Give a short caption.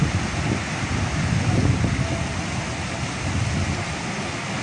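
Strong wind buffeting the microphone: irregular low gusts swelling and falling over a steady, loud hiss.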